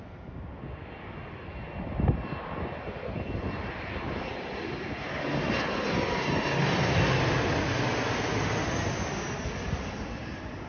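Embraer E175 regional jet on final approach passing low overhead. Its two GE CF34-8E turbofans make a rushing noise with a steady whine, which builds to its loudest about seven seconds in and then fades away. A single sharp thump comes about two seconds in.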